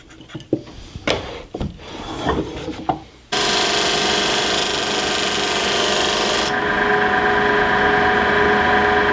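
A bench chisel pares a small piece of wood in a few scraping, tapping strokes. About three and a half seconds in, the sound switches suddenly to a disc sander running steadily with a constant hum as a small wooden piece is held against the sanding disc. The high hiss of the sanding falls away about three seconds later while the motor runs on.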